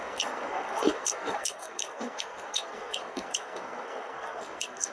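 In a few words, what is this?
chewing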